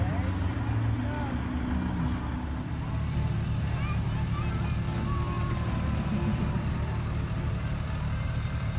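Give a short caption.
Parade vehicles driving slowly past.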